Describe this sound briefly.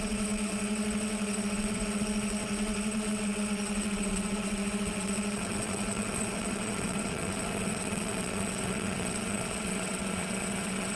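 Multirotor drone's electric motors and propellers humming steadily in flight.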